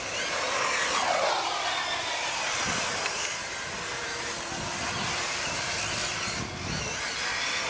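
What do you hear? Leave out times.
Radio-controlled cars racing on asphalt, their small motors whining and sweeping up and down in pitch as they speed past, over a steady hiss of tyre and drivetrain noise.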